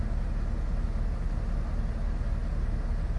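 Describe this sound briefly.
Heavy machinery's engine running steadily, a low even drone.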